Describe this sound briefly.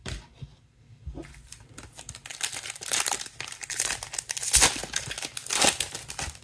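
Foil trading-card pack (a 2024 Donruss Elite football hobby pack) being torn open and crinkled. A few faint clicks come first.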